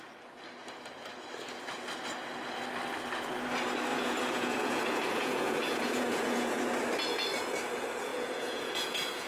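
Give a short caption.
TEP70 diesel passenger locomotive pulling a suburban train away from the station, growing louder as it approaches and passes with a steady engine drone.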